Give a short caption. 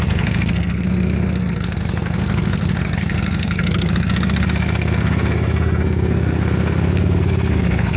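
Police touring motorcycle's engine running at low speed through tight cone turns. The revs rise and fall as the rider works the throttle.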